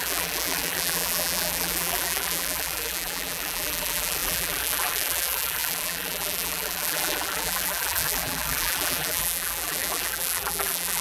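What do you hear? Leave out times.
Pressure washer spray hissing steadily against a masonry building wall, over the steady hum of a running engine.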